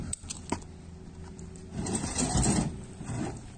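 A concrete hollow block set down onto a stack with a knock, followed by a couple of sharp clicks, then footsteps crunching on gravelly ground about two seconds in.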